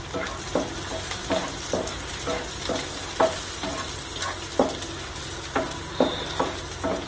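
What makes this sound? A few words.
frying food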